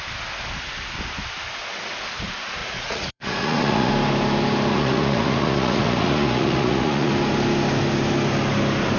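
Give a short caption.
Motor boat engine running steadily at speed, with water rushing and splashing along the hull.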